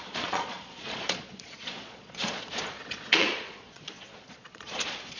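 Screwdriver working the terminal screws of a plastic thermostat while stiff wires are pushed and handled against it: short, irregular scrapes and clicks, the loudest a little past three seconds in.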